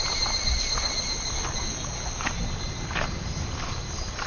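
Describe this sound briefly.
Cicadas droning steadily in the trees.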